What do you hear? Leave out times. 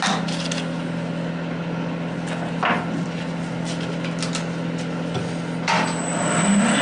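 A few clicks and knocks of tooling being handled at a milling machine.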